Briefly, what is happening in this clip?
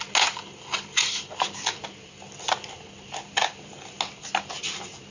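Sharp plastic clicks and taps from fitting batteries into a Brother P-touch PT-H110 label maker's battery compartment and pressing its back cover shut.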